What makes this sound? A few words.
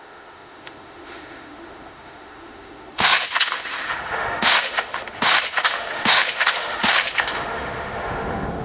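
rifle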